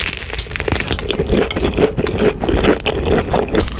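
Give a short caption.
Crispy fried chicken being bitten and chewed close to the microphone: dense, rapid crunching of the fried crust that keeps going throughout.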